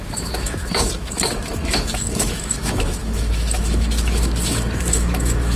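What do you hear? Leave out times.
Metal tools clinking and clicking against steel parts while a silent block is fitted into a rear upper wishbone.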